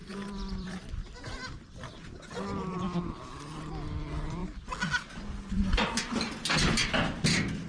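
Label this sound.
goat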